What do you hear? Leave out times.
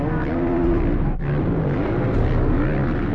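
Several motocross bike engines revving hard at once, their pitch rising and falling as the riders take a jump.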